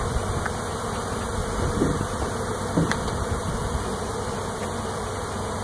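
A honey bee swarm buzzing in the air: thousands of bees flying around and into a bait hive as they move into a new home, a steady drone with a few brief louder buzzes now and then.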